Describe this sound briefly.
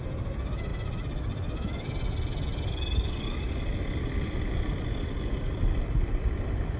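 Small electric RC crawler driving over rough ground: motor and gear whine over a steady rumble of tyres on dirt and rock.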